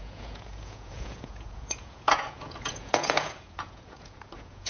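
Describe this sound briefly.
Light metallic clicks and clinks of a small-engine carburetor and its wire linkage rods being handled and unhooked, a handful of sharp separate clicks spread through.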